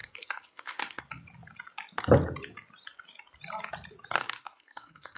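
Water splashing and dripping, with many scattered short clicks and knocks and one louder thump about two seconds in.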